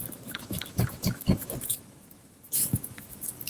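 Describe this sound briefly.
Chef's knife slicing through a raw pork loin on a wooden cutting board: soft, irregular cutting sounds with a few louder knocks.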